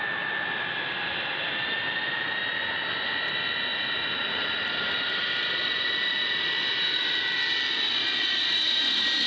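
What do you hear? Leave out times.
Avro Vulcan XH558's four Rolls-Royce Olympus turbojets on landing approach, passing low overhead.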